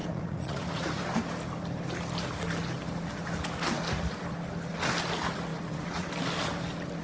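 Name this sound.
wind and water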